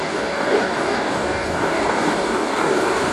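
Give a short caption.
Mercedes G500 with its 4.0-litre V8, driving down a steep loose-gravel slope; the engine and tyres on gravel grow louder as it nears.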